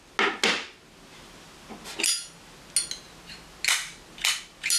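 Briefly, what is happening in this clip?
Zippo windproof lighters, an original and a fake, having their hinged metal lids flicked open and snapped shut over and over.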